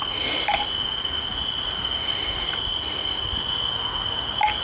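Crickets chirping steadily in a continuous high trill. A single sharp click sounds near the end.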